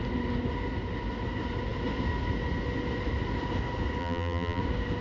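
Cab sound of a 3600 hp EMD RL class diesel-electric locomotive in dynamic braking, holding a heavy train's speed down a steep grade. A steady, even howl from the dynamic brake sits over the locomotive's heavy low rumble.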